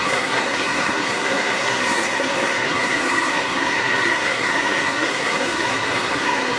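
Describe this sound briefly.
Wood lathe motor running steadily at speed while 600-grit sandpaper is held to the spinning snakewood pen blank.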